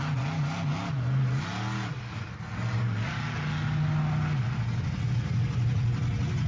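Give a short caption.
Monster truck engines running and revving.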